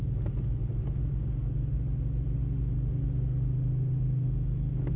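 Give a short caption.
A car driving at steady speed on a wet road, heard from inside the cabin: a steady low engine hum with tyre and road noise, and a few faint clicks scattered through.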